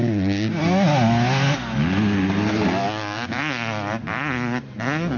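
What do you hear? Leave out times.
A 250 two-stroke dirt bike engine on the move, revving up and falling back again and again as the throttle is worked.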